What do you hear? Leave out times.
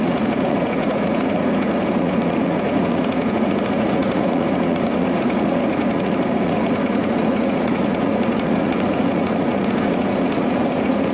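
Fire hose stream spraying water onto a burning car, a loud steady rush, over a steady mechanical drone.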